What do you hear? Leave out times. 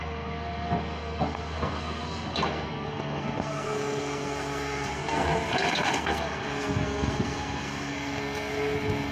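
Caterpillar 320D hydraulic excavator's six-cylinder diesel engine running steadily under digging load.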